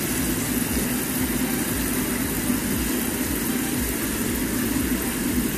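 Steady low hum and hiss from a lit gas burner under a pot of soy-sauce bistek sauce that has just come to a boil.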